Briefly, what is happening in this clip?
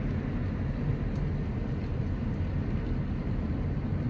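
Steady low rumble of a car driving along a road, engine and tyre noise heard from inside the moving car.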